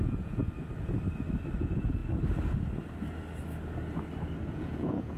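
Motor vehicle on the move: a steady running rumble with wind buffeting the microphone, and a faint steady whine above it.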